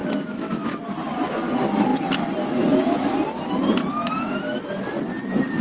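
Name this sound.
siren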